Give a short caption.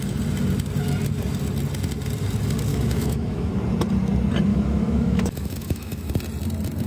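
Stick welding on an old steel axle shaft: the electrode arc hisses as a dense noise, over a steady low hum.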